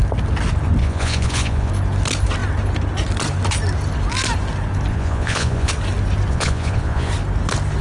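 Guards' boots stamping on wet stone pavement in a slow goose-step march, one sharp stamp about every second, over a steady low rumble.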